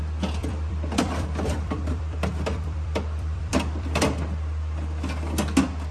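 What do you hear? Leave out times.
Replacement power window regulator and motor assembly being worked into the door cavity of a Jeep Grand Cherokee: irregular clicks, knocks and scrapes of metal and plastic against the door shell, over a steady low hum.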